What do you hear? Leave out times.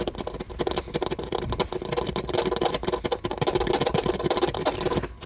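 Light scratching and clicking of tweezers working at an SMD LED on a TV backlight strip, coming in bursts with short pauses between them.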